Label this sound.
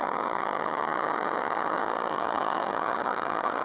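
steam train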